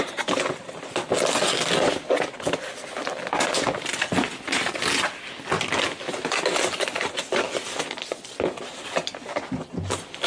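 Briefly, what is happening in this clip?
Sandwich wrapping crinkling and rustling in dense, irregular crackles as takeout sandwiches are handled and unwrapped.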